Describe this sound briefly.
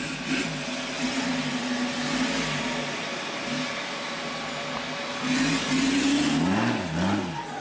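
Engine of a modified off-road 4x4 revving under load, its pitch rising and falling with the throttle.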